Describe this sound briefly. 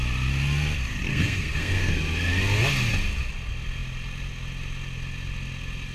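Kawasaki ZX-6R's 600cc inline-four running at low speed, heard on board.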